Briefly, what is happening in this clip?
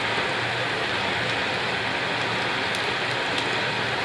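Banana-flower fritters in gram-flour and rice-flour batter deep-frying in hot oil in a steel kadai: steady sizzling and bubbling, with a few light ticks.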